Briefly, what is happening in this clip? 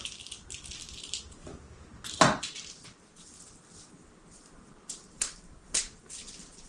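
A few scattered soft taps, knocks and rustles from cats playing with toy mice on a carpeted cat tree.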